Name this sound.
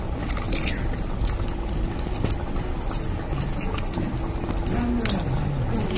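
eggshell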